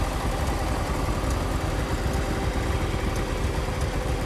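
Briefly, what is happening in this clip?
John Deere 140 garden tractor's engine idling steadily.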